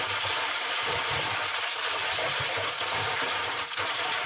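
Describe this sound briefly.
LG front-loading washing machine drum turning with loose brick pieces inside, grinding and rattling against the steel drum.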